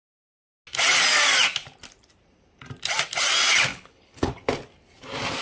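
Cordless drill driving screws into a random orbit sander's hook-and-loop pad, its motor whirring in two short runs about a second apart, followed by a few sharp clicks.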